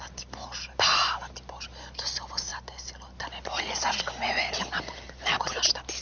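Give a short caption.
Two women talking to each other in whispers, their voices close and breathy.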